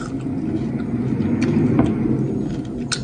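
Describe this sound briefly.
Chewing and small mouth clicks and smacks of someone eating fried rice and fried egg by hand, over a steady low hum.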